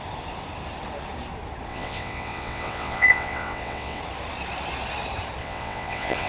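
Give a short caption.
Electric 1/8-scale RC buggies running on the dirt track, a steady whir of motors and tyres.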